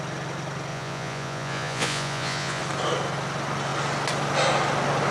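Two light, sharp metal clicks about two seconds apart from a two-foot breaker bar and 35 mm socket being set on a truck's front axle nut, over a steady low hum.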